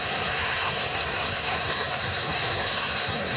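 Steady, even hiss with a faint constant high whine, unchanging throughout with no distinct knocks or clicks.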